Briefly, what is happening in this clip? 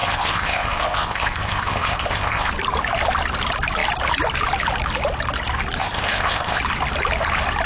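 Water trickling steadily, a continuous flow with many small irregular splashes.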